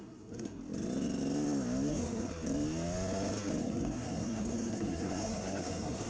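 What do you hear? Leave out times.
Dirt bike engine under load on a steep hill climb, revving up and down over and over as the throttle is worked, with occasional knocks and clatter from the bike over the rough trail.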